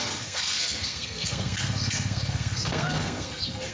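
Young chicks peeping over and over, short high-pitched falling peeps about two a second. A few sharp clicks and a low pulsing hum come in the middle.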